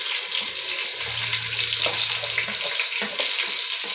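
Sliced onions sizzling in hot oil and ghee in an aluminium pot, a steady hiss with small crackles as they sauté.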